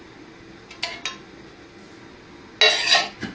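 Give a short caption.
A kitchen utensil clinking against a dish a few times as melted butter and oil are spread over dough.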